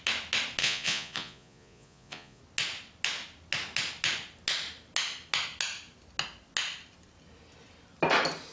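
Repeated sharp knocks of a block of wood being tamped down on a small radio transformer clamped in a bench vise, driving the transformer out of its sleeve. The knocks come in two runs of roughly three to four a second with a short pause between, then two longer, duller noises near the end as the piece comes loose.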